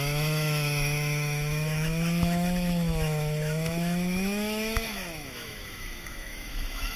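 A chainsaw runs at part throttle, its pitch wavering up and down, then winds down and stops about five seconds in. A short, loud burst of noise comes near the end.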